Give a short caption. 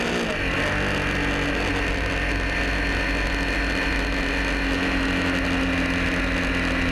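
Triumph Street Triple R 675's inline three-cylinder engine running hard on track through Arrows exhausts with the baffles removed, heard from on board over wind noise. The engine pitch rises and falls slowly through the corners.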